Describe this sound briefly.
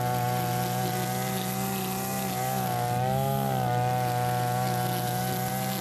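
Backpack Mitsubishi two-stroke brush cutter with a nylon string head running at high revs.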